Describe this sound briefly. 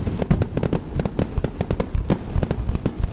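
Aerial fireworks finale barrage.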